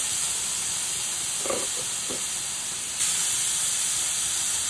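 Grated carrot sizzling in a hot stainless-steel kadai: a steady hiss that gets louder about three seconds in and cuts off abruptly near the end.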